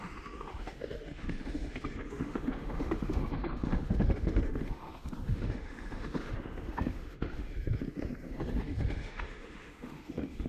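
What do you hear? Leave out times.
Mountain bike rattling and its tyres rolling over a rough dirt trail on a descent, with wind rumbling on the microphone.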